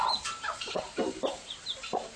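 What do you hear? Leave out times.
Domestic chickens clucking: a quick, steady run of short clucks.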